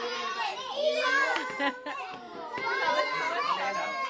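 Many children talking and shouting over one another, with no single voice standing out.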